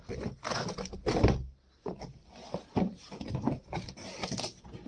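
Cardboard box flaps being pulled open and handled: irregular rustling and scraping of cardboard with short knocks and taps, pausing briefly about two seconds in.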